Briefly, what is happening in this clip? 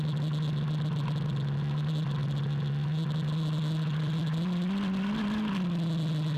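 FTX Frenzy nitro RC buggy's small glow-fuel two-stroke engine, very loud from a camera mounted on the car.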